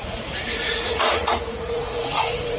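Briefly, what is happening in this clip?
A few soft clicks and knocks of a metal spatula and cookware being set down.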